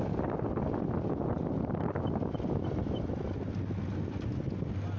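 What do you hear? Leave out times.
A motorcycle riding along a street, its engine running under a loud, steady rush of wind noise on the microphone.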